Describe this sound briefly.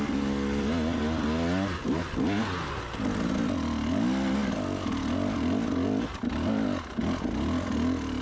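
Enduro dirt bike engine revving up and down over and over as it is worked under load on a rocky climb.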